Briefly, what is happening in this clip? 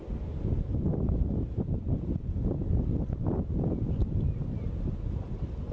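Steady wind rumbling on the microphone.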